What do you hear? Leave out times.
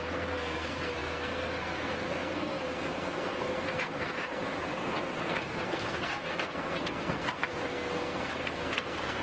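JCB tracked excavator's diesel engine running steadily under load with a wavering whine, while its bucket digs into the rocky slope and loose stones clatter and knock as they tumble.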